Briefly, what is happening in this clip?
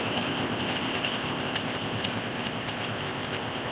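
Light rain falling outdoors: a steady hiss with scattered drop ticks at irregular intervals.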